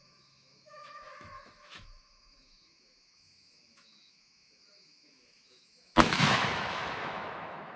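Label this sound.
rifle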